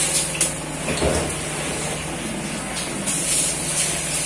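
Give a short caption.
Gas stove burner running under a kadai of heating oil: a steady low hum and hiss, with short hissing bursts now and then.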